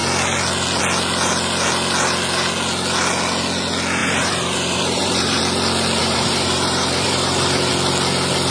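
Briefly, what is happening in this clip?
Pressure washer engine running steadily, with the hiss of the high-pressure water jet from the wand striking concrete.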